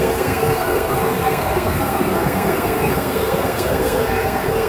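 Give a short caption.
Airliner cabin noise on the approach to landing: the engines and rushing air make an even, steady noise with a steady hum underneath.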